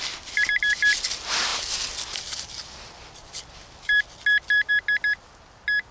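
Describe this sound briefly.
Handheld metal-detecting pinpointer beeping: a short held tone.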